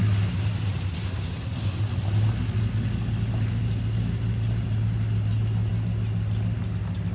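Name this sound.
engine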